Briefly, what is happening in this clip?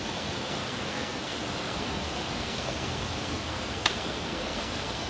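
Steady rush of flowing water through the culvert.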